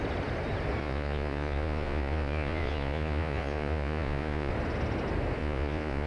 Early morning. Waves in background and bird songs.
Tôt au matin. Bruit des vagues et chants des oiseaux.